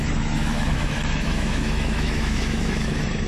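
Eurocopter EC145 helicopter close by, its rotor and turbines running loud and steady.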